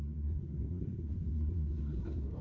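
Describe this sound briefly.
Small boat's engine running steadily, with scattered light knocks.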